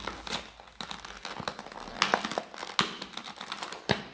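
Hard clear plastic lure case being twisted and pried at by hand, crinkling and crackling with scattered sharp clicks. The packaging is stubborn and resists opening. It goes quiet just before the end.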